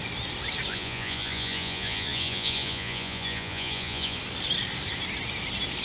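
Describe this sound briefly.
Outdoor bush ambience: many small birds chirping and twittering over a steady background hiss.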